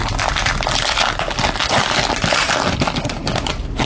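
Foil trading-card pack being torn open and its wrapper crinkled in the hands: a dense, irregular crackling with a short lull about three and a half seconds in.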